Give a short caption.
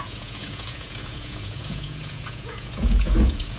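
Chopped meat and vegetables tipped into a hot oiled pan with eggs, sizzling steadily as a wooden spoon stirs them.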